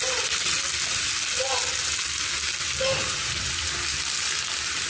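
Sliced small onions (shallots) frying in hot coconut oil in a small pan, with a steady sizzle full of fine crackles as they are stirred. This is the tempering stage for the curry.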